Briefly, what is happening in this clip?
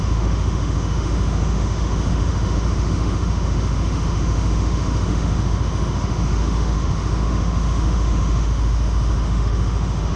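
Steady drone of a single-engine piston airplane's engine and propeller, heard from inside the cockpit in flight.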